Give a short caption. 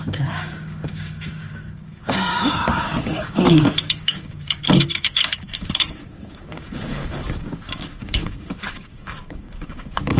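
Hand ratchet on a swivel and extension clicking in short irregular runs, with metal tool clinks and knocks, as a bolt is turned down until it is tight.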